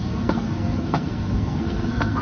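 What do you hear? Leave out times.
Domestic fowl clucking.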